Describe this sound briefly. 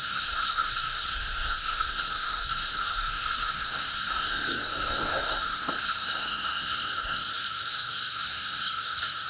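Steady, high-pitched chorus of rainforest insects, a constant hiss held in a few fixed pitch bands.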